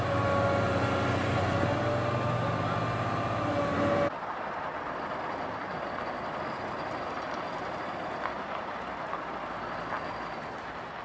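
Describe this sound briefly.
Heavy diesel machinery and trucks running in several short clips cut one after another.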